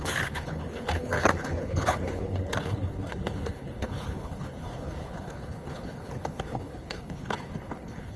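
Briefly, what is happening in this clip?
Skateboards rolling over stone paving with a steady rumble, broken by sharp clacks of boards hitting the ground from tricks and landings.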